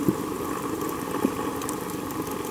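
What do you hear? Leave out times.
Underwater coral reef soundscape: a steady crackle of snapping shrimp, with sharper clicks scattered irregularly throughout, over a constant hum.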